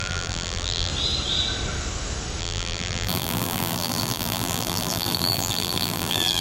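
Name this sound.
bird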